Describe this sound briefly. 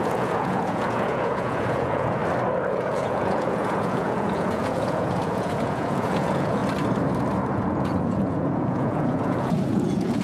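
Loud, steady jet engine noise from Blue Angels F/A-18 Hornets flying past overhead.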